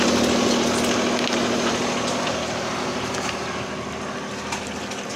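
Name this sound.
frying bacon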